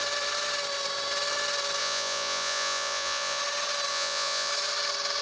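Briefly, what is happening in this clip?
Handheld plastic extrusion welder running steadily with a high, even motor whine of several tones, while it lays a bead of molten plastic from a welding rod over a patch seam in a geomembrane liner.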